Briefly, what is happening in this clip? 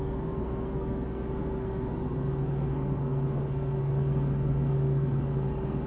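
Steady low hum with a constant tone over a rumble.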